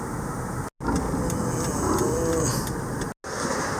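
Steady road and engine noise inside a moving car, broken twice by brief gaps of dead silence where the footage is cut.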